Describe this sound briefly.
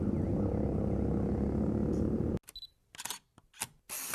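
Motorcycle riding noise.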